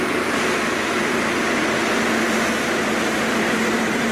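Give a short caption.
Heavy haulage truck's diesel engine droning steadily under load, with tyre rumble from its many axles as it passes slowly with an oversize low-loader.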